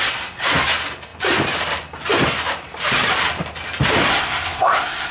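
Children bouncing on a trampoline: a rush of noise from the mat with each landing and rebound, about one bounce every three-quarters of a second. A brief voiced sound comes about four and a half seconds in.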